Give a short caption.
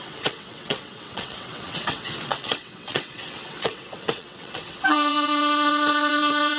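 Passenger coaches rolling past close by, their wheels clicking steadily over the rail joints.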